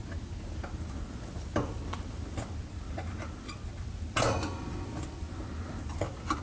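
A few light clicks and taps of a flathead screwdriver prying at the locking tab of an oven cavity light, metal and glass knocking as the lens is worked loose from the light box. The loudest, sharpest click comes about four and a half seconds in, with a couple more near the end.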